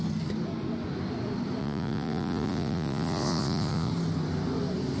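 V8 Hotstox oval-racing stock car engines running at race pace, their pitch rising and falling.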